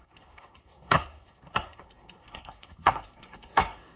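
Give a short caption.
Hard plastic motorcycle flyscreen and fairing parts handled on a workbench while two screws are started into them: irregular clicks, knocks and plastic rubbing.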